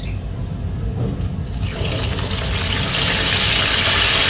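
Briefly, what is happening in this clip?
Chicken wings deep-frying in hot oil in a pan: a steady, bubbling sizzle, with a few light knocks of tongs as the wings are moved.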